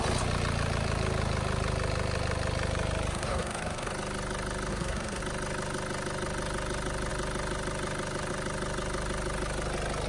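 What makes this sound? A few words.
diesel engine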